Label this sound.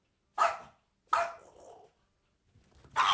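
dog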